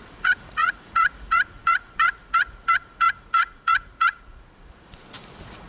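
Turkey yelping: a loud run of about thirteen evenly spaced yelps, roughly three a second, that stops after about four seconds.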